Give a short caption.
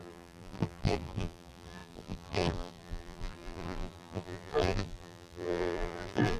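Steel shovel scooping dry, crumbly clay soil and tipping it into a hole.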